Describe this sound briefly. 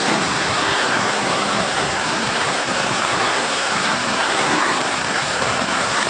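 Muddy floodwater rushing in a steady torrent.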